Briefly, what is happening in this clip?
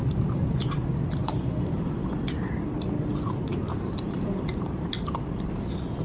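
Close-up eating sounds of a person chewing rice and chicken curry eaten by hand: many short wet mouth clicks and smacks, scattered irregularly over a faint steady low hum.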